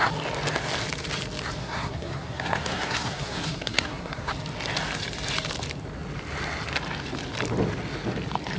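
Hands crushing crunchy, crumbly chunks in a bucket of muddy water: a run of irregular gritty crackles and wet squelches as the lumps break down into slurry.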